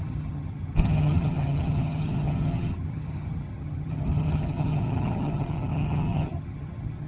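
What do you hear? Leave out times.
A man snoring loudly in deep sleep, lying on his back with his mouth open.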